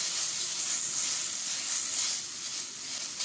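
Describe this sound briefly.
A ground masala paste with green chillies sizzling steadily as it fries in oil in a stainless steel pressure cooker, stirred with a steel spoon.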